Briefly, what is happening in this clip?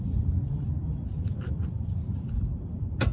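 Light metal clinks of the strut washer and top mount being fitted onto a compressed coil spring on a MacPherson strut.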